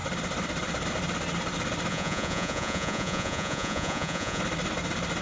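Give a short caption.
Antique steam traction engine running steadily while driving a large generator through a long flat belt: a fast, even mechanical rhythm over a steady low hum.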